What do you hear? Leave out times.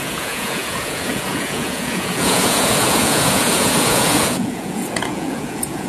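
Shallow rocky stream rushing over boulders.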